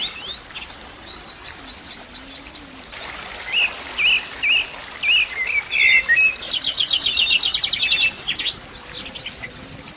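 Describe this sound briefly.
Small songbirds chirping and twittering, many short quick calls.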